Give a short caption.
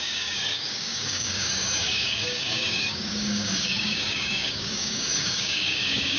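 Angle grinder with a cutting disc cutting through the rear end cap of a motorcycle muffler.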